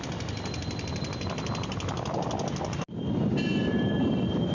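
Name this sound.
traffic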